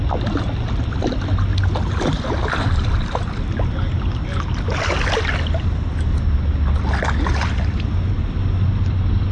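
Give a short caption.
Wind rumbling on the microphone over flowing river water.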